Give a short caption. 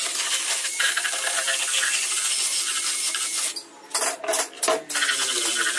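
Cordless Makita 18V drill spinning a wire wheel brush against charred pine, brushing off the burnt surface: a steady scraping hiss over the motor's whine.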